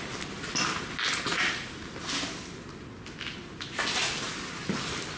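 Footsteps on a floor strewn with rubble and broken plaster: a string of irregular crunching steps, with grit and debris scraping underfoot.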